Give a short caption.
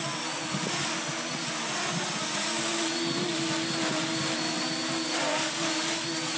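Parrot Anafi quadcopter's brushless motors and propellers humming steadily while it hovers close by, a pitched whine with a slight waver. Wind buffets the microphone underneath.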